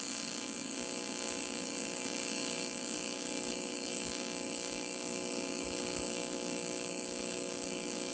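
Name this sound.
TIG welder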